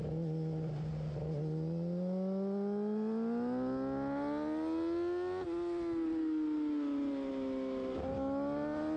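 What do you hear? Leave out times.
2008 Yamaha R6's inline-four engine through an Akrapovic full race exhaust, ridden hard. Its pitch climbs and falls over and over, with several sudden breaks in pitch.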